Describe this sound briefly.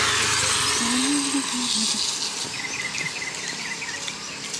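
A motorcycle passing close by and moving off down the road.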